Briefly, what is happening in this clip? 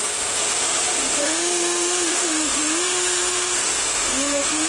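Handheld hair dryer running steadily, a constant airy rush as it is played over wet hair.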